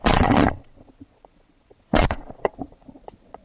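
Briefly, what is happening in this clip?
Shotgun blasts from several duck hunters firing at passing teal.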